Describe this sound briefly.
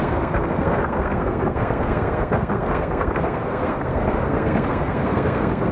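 Express train running at speed: a loud, steady rumble of wheels on rails, with wind buffeting the microphone.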